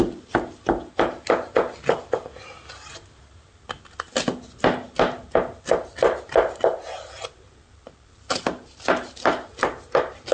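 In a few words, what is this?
knife cutting cake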